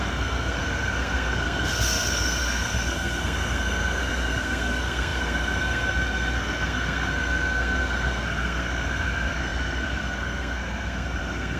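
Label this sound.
diesel locomotive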